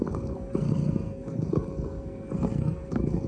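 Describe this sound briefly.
Domestic cat purring steadily and close up.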